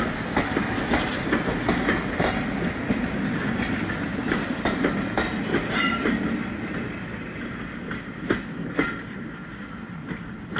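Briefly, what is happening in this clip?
A steam-hauled passenger train pulling away past the listener.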